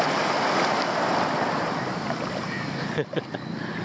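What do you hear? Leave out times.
Small waves washing in over a sandy beach, a steady rush of water with wind on the microphone.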